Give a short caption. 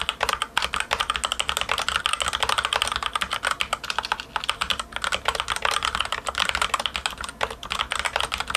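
Fast, continuous typing on a Logitech K835 TKL mechanical keyboard with TTC Red linear switches and ABS keycaps.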